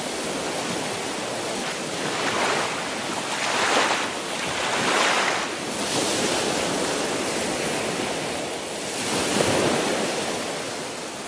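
Wind blowing across an action camera's microphone: a steady rushing noise that swells in gusts several times.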